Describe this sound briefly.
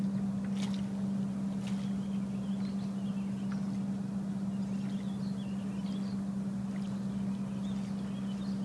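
Boat motor running steadily with a constant-pitched hum, with a few faint sharp ticks over it.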